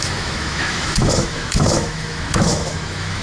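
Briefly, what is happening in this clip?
A steel cleaver chopping a whole boiled chicken on a wooden chopping block. About eight sharp chops come at uneven intervals.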